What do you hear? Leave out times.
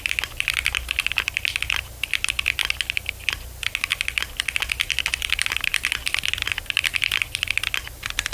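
Typing on a Bakeneko60 60% keyboard built with lubed and filmed Gateron Yellow linear switches, an FR4 plate, a gummy O-ring mount, polyfill in the case and double-shot PBT OEM-profile keycaps: a steady run of clean, crisp keystrokes.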